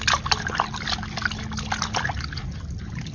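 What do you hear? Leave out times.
Ginger, garlic, dried red chillies and onion frying in hot oil.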